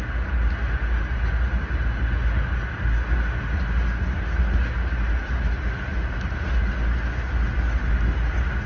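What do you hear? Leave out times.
Train running at a steady speed: a constant low rumble from the wheels on the rails.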